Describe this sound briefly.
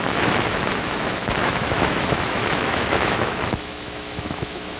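Background noise of an old film soundtrack.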